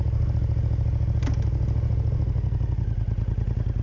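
2019 Yamaha MT-07's parallel-twin engine idling with a steady, even pulse. A single sharp click comes about one and a half seconds in.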